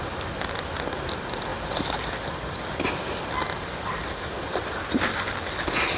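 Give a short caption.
Onions being pulled by hand from garden soil: rustling of stalks and leaves and crumbling earth, with a few short cracks and snaps scattered through.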